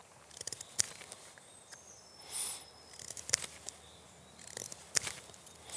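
A knife whittling a small piece of wood: irregular scraping cuts and sharp clicks as the blade shaves chips off to bevel its end.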